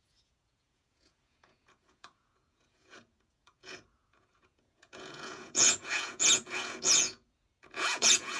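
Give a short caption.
A saw file rasping across the teeth of an old handsaw, sharpening its blunt teeth. A few light strokes come first.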